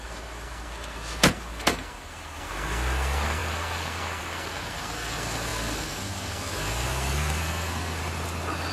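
Two car doors slam shut in quick succession, then an old sedan's engine revs up as the car pulls away, its pitch climbing twice.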